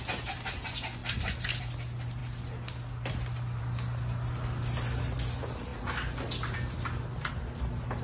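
A small dog whimpering, over a steady low hum, with light clicks of steps on a hardwood floor.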